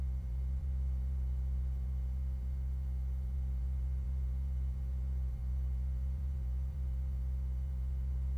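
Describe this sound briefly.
A steady, low-pitched hum that does not change, made of a few deep tones stacked together.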